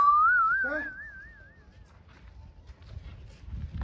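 A loud whistle cuts in suddenly, slides upward, then warbles up and down and fades away over about two seconds.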